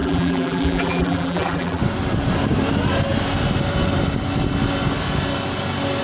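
Atlas 160 W wheeled excavator running steadily while its upper structure slews round, with a stretch of irregular clatter through the middle.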